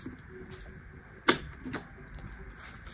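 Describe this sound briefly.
Paper banknotes being handled and leafed through: faint rustling and flicking of bills.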